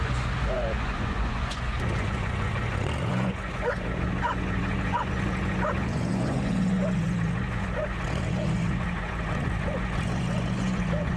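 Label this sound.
truck engine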